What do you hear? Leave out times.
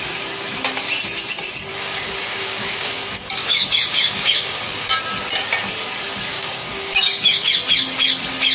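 Chicken pieces sizzling as they brown in grease in a pot, with a metal spoon stirring and now and then clicking against the pot. Birds chirp in short rapid trills several times.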